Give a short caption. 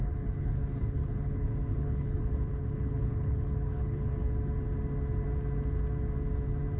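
Cabin noise aboard an Airbus A220-300 taxiing after landing: its Pratt & Whitney PW1500G geared turbofans running at idle, a steady engine whine of several tones over a low rumble.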